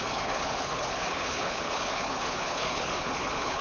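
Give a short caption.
Antique sawmill belt-driven by a steam traction engine, running continuously: a loud, unbroken machinery din with a steady high band from the saw and mill.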